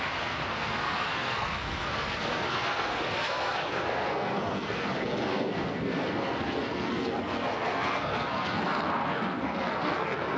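McDonnell-Douglas F-4S Phantom II taking off, its twin J79 turbojet engines giving a steady, loud rushing jet noise as it lifts off and climbs away.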